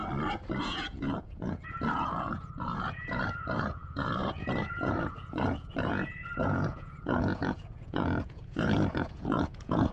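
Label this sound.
pig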